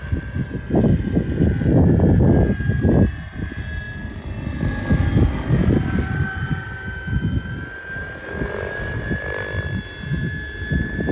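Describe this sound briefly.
Radio-controlled 1:6-scale Bo 105 model helicopter in flight, its drive and rotors making a steady high whine.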